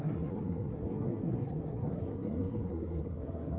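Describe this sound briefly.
Steady cabin noise of an Airbus A320 climbing after takeoff, heard at a window seat over the wing: a deep engine drone and rushing airflow with a steady hum running through it, and a few faint ticks.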